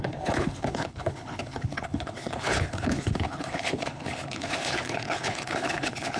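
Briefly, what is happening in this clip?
Cardboard Panini Mosaic mega box being opened and its foil card packs pulled out: crinkling and rustling of the packs and box, with a few sharp snaps.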